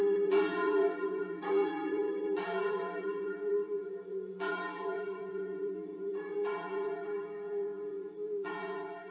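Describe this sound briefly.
Church bells ringing to call to the service: several bells of different pitch struck over and over, their low hum sustained underneath.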